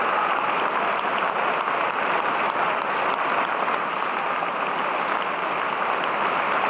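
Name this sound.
applause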